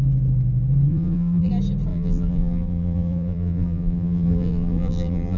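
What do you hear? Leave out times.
Lamborghini engine heard from inside the cabin while driving.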